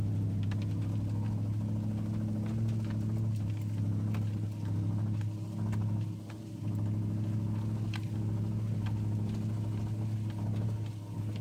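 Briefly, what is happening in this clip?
Nissan Titan pickup's V8 engine heard from inside the cab at low speed on a muddy trail, the throttle swelling and easing off several times. Occasional light knocks and clicks sound over it.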